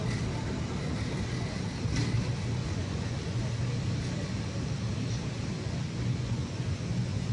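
A tram running along its rails, heard from inside the car: a steady low rumble with noise from the wheels on the track, and a brief click about two seconds in.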